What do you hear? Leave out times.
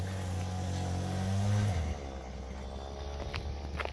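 Honda Prelude 2.2 VTi-S's four-cylinder engine idling steadily at the twin exhaust tips.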